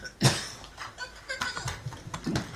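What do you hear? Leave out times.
A woman groaning and crying out in short, breathy bursts.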